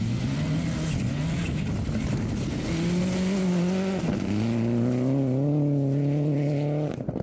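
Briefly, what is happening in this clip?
Rally car engine revving hard as the car accelerates along a gravel stage, its pitch climbing in several steps through the gear changes.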